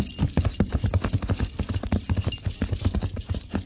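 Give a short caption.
Two horses galloping, a rapid, dense run of hoofbeats.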